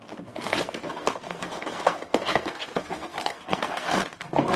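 Small cardboard blind box being pulled out of a display case and torn open by hand: a busy run of cardboard scraping, rustling and small knocks.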